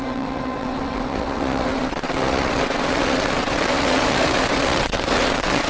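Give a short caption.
FPV foam RC plane in flight, recorded onboard: a steady motor-and-propeller drone over heavy wind rush.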